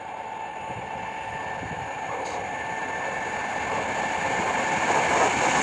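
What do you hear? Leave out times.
A Rajdhani Express of red LHB coaches passing at speed.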